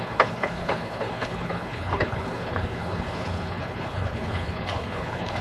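A small paintbrush scrubbing dust off the stator of an Arno Silence Force fan motor, with light, irregular clicks and taps as the brush and hands knock against the motor parts, over a steady low hum.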